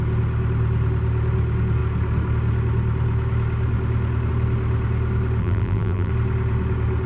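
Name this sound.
backhoe engine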